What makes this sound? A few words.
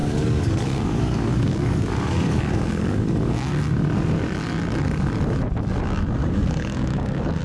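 dirt bike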